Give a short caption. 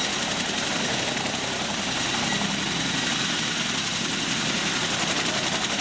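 CH-47 Chinook tandem-rotor helicopter running on the ground, rotors turning: a loud, steady rotor noise with a high turbine whine over it.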